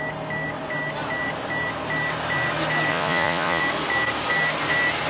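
Car parking-sensor beeper sounding a rapid, even series of short high beeps, about four a second, the pace of an obstacle very close, over a low engine hum.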